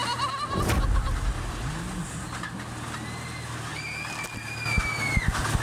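Carnival horror-train ride running: a steady low machine hum, a heavy thump with a rumble about a second in, then a high held wail a little past the middle, and a few sharp clicks near the end.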